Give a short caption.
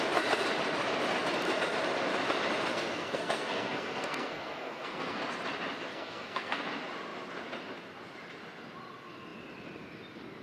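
JR West electric train running past on the station tracks, its wheels clicking steadily over rail joints and points.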